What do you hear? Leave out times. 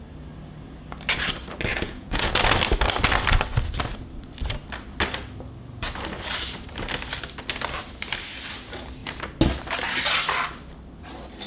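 Crinkling and rustling of a white plastic mailer bag as it is handled, torn open and pulled off a boxed mini photo studio, coming in irregular bursts. There are a few light knocks as the box is moved on the table.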